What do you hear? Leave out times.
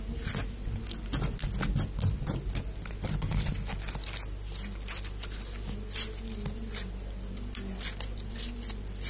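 Purple glitter slime being squeezed, stretched and kneaded by hand, making sticky crackling and clicking sounds.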